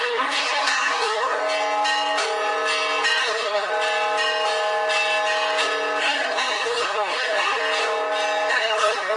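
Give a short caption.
Church bells of the Church of the Holy Sepulchre ringing a continuous peal: several bells struck in quick succession, their tones ringing on and overlapping.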